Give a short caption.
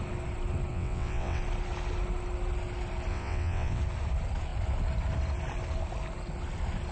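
Jet airliner engines: a steady low rumble carrying faint, steady whine tones, mixed with wind noise.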